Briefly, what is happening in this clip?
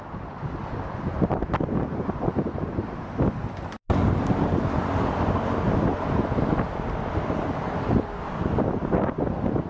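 Steady road-traffic noise from cars passing in the lanes close beside, mixed with wind buffeting the microphone in frequent gusts.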